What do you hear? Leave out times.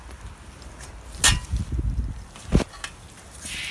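Homemade square-steel-tube pottiputki tree planter being jabbed and worked into the ground.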